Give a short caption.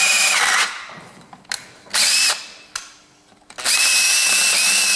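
Handheld power drill boring into the steel bearing collar of a Ferguson TE20 rear axle half shaft, run in three spells of a steady whine.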